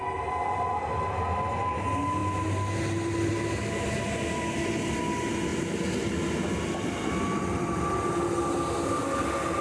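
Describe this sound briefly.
Regional electric multiple unit accelerating past on the platform track.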